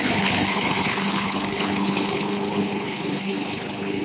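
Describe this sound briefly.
Gasoline walk-behind lawn mower engine running steadily while cutting grass.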